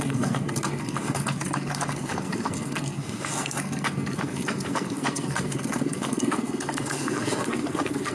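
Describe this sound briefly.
A large dog eating wet food from a stainless-steel bowl: continuous wet chewing and lapping with many quick clicks of teeth and tongue against the food and the metal bowl, over a low steady hum.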